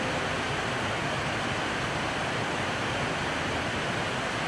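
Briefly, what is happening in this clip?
Steady rain falling on corrugated roofing and streaming off the roof edges, an even rushing hiss.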